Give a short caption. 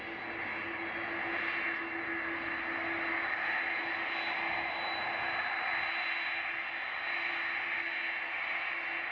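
Boeing 767-300 airliner's jet engines running at low taxi power: a steady whine over a rushing hiss with a held hum beneath.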